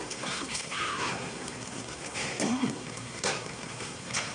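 A pot of dakbokkeumtang (spicy braised chicken stew) bubbling at a simmer on a tabletop gas burner, with a handful of sharp clinks of a spoon and ladle against the metal pot and bowl.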